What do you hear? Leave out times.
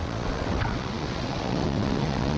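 Large waterfall rushing steadily, heavy white water pouring into the gorge below, with wind buffeting the microphone.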